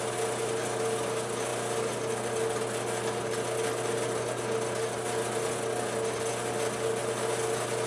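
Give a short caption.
Drill press running a 3/16-inch end mill through nylon on a homemade milling spindle, a steady machine hum with the cutter working in the cut.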